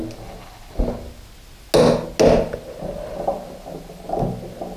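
Clunks from a motorcycle front fork leg being handled on a wooden workbench: three sharp knocks, one about a second in and two close together near two seconds, each with a brief metallic ring. Lighter knocks follow.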